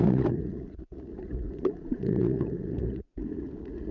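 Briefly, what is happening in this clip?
Muffled underwater rumbling and swishing of water moving around a camera held below the surface, rising and falling in uneven swells, with a few sharp clicks.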